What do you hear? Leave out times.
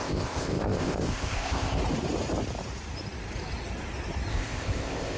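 Diesel truck engine running at low revs while the truck reverses slowly onto a ferry's steel loading ramp.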